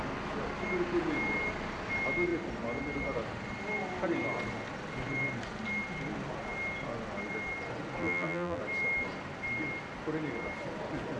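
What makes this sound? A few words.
reversing alarm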